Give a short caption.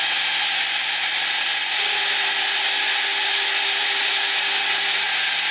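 CNC milling spindle running steadily through a single finishing cut on a billet turned in a 4th-axis rotary chuck.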